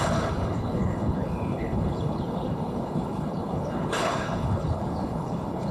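Outdoor trackside ambience: a steady low rumble with a few faint bird chirps, broken twice by a brief rush of noise, once just after the start and again about four seconds in.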